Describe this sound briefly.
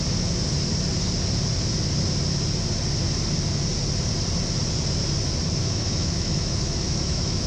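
Van's RV light aircraft's piston engine and propeller running steadily on final approach, heard inside the cockpit with wind noise over the canopy.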